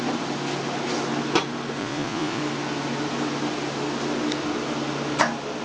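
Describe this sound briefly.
60-quart Hobart commercial planetary mixer running: a steady electric-motor and gear hum, with a few light clicks.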